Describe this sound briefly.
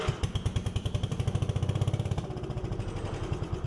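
Kohler engine of a Gravely 5665 being cranked over.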